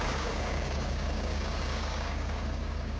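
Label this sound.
asphalt paver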